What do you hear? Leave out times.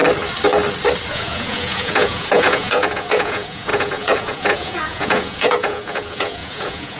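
Sliced onion and garlic sizzling in oil in a frying pan.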